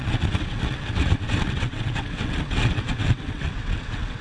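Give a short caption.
Wind rushing and buffeting over the microphone on a Yamaha FZ-07 motorcycle at cruising speed, with the steady run of its parallel-twin engine and tyre roar underneath.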